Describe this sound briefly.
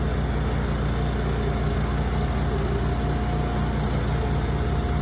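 Farm machinery engines running steadily: a John Deere tractor's diesel and the engine of a Tube-Line in-line bale wrapper.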